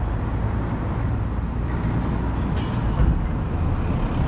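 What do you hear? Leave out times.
Street traffic.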